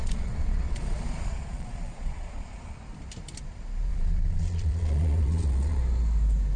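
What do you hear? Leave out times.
City road traffic heard from a moving car.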